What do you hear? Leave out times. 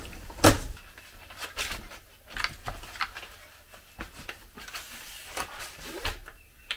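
Large cardboard shipping box being opened and handled: packing tape pulled off and flaps folded back, with rustling and many scattered knocks and clicks.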